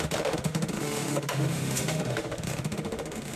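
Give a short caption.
Two Beyblade X tops battling in a plastic stadium, a left-spin Cobalt Dragoon against a right-spin Phoenix Wing.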